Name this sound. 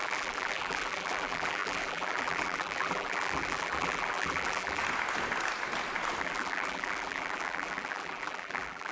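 applause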